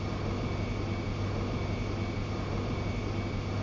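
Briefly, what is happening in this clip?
Steady low hum with even background noise and a faint, steady high-pitched whine: room tone.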